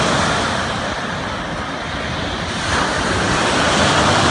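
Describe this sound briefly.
Sea surf breaking and washing up a beach.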